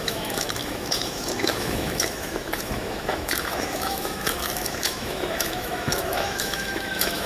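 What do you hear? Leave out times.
A person chewing a mouthful of magur catfish curry with rice, eaten by hand, with wet lip smacks and scattered sharp mouth clicks.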